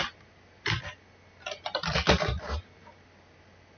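Computer keyboard typing in short bursts, with a brief pause in the middle. The typing stops about three seconds in.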